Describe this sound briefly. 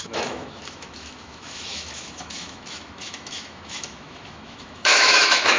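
Scattered metallic clicks and knocks of hand tools working on a steel shipping crate.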